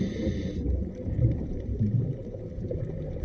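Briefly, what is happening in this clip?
Scuba regulator breathing heard underwater: a short hissing inhalation through the regulator.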